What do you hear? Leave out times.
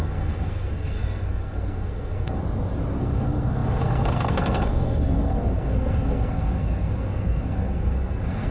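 Steady low rumble of a double-decker highway coach's engine and road noise, heard from inside the cabin as it drives.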